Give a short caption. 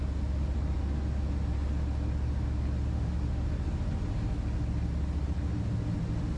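A fishing boat's engine running steadily underway, a loud low drone, with the rush of the churning wake behind the stern.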